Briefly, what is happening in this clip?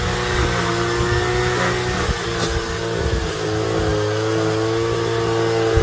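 A small engine running, like a chainsaw or power tool.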